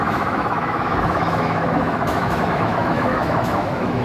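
Steady din of an indoor amusement arcade: game machines running with a low hum under chatter.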